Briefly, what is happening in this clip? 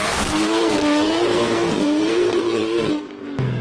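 Single-turbo BMW S55 straight-six, with a manual gearbox, accelerating hard in several pulls. The revs climb steadily and fall sharply at each gear change or lift-off, and the sound breaks off abruptly a few times between runs.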